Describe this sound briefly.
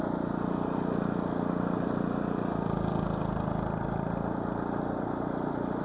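Gasoline snowblower engine running steadily and loudly. Its pitch sags briefly a few times as it works through the snow.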